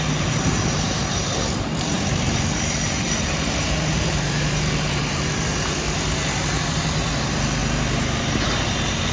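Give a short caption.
Street traffic with a steady low engine hum that grows gradually louder over continuous road noise.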